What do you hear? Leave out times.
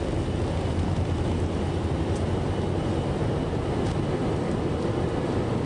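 Twin jet engines of an Airbus airliner at takeoff thrust, heard from inside the cabin: a loud, steady, deep rumble through the takeoff roll, liftoff and early climb.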